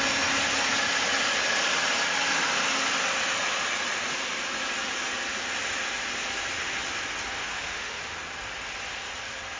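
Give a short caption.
Diesel multiple unit running close by.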